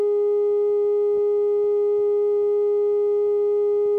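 Steady, unwavering single-pitch test tone: the line-up tone recorded with a broadcast tape slate ahead of a TV promo spot.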